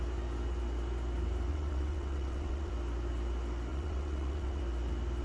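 Window air conditioner running on low fan with its compressor on: a steady low hum, with a faint high steady tone over it.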